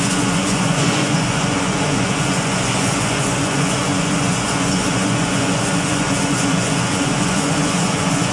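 A steady, unchanging low mechanical hum, like a running fan or motor.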